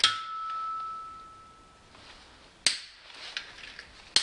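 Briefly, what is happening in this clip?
Metal tools and engine parts being handled: soft rustling.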